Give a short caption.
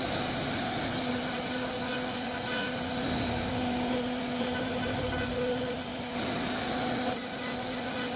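A CNC wood-carving router running steadily: a constant machine hum with a noisy cutting sound over it.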